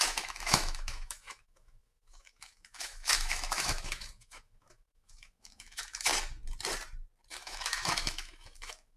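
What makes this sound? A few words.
foil wrapper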